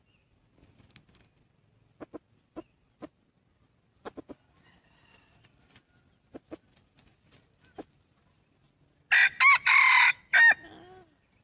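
Red junglefowl rooster: a string of soft, short clucks, then about nine and a half seconds in one loud, short crow broken into several quick parts.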